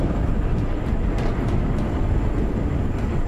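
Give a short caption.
Bicycle riding noise: wind rushing over the microphone and tyres rumbling on the road, with scattered sharp clicks and rattles from the bike.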